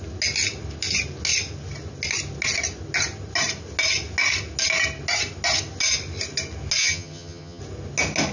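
Metal utensil scraping chopped onion out of a metal dish into a stainless steel pot: a quick run of short scrapes, about three a second, stopping about six and a half seconds in, with one more near the end.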